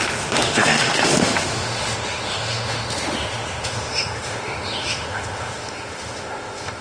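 A few knocks and rustles in the first second and a half as a man climbs over a wooden fence. Then quiet outdoor ambience with faint bird chirps.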